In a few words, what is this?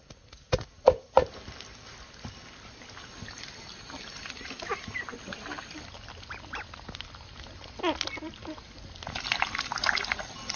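knocking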